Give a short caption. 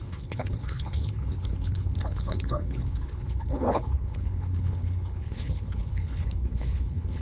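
Four-week-old puppies eating raw meat, with wet chewing and small clicks and a few short squeaks and whimpers now and then.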